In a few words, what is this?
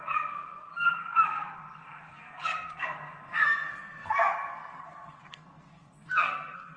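hound pack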